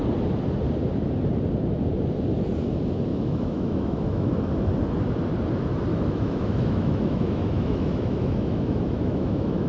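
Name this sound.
ocean waves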